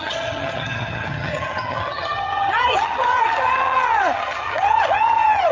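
Basketball shoes squeaking on a hardwood gym floor: several loud, sharp squeaks in the last three seconds, each a quick rise and fall in pitch. Under them are the ball's dribbling and the murmur of the gym.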